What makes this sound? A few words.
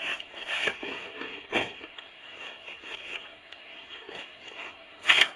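snow crunching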